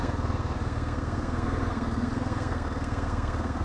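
2022 Kawasaki KLR 650's single-cylinder four-stroke engine running steadily at low speed as the bike is ridden slowly.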